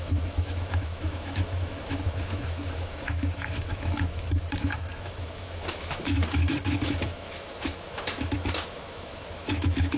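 Light key clicks, like typing on a keyboard, coming in several quick runs and single taps, with dull low thumps underneath.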